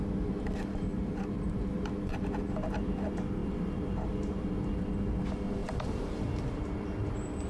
Lüftung vor dem alten Brauereigebäude